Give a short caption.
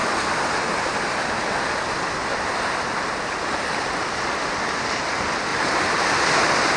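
Ocean surf breaking and washing against a rocky shore, a steady rush that swells and eases with the waves.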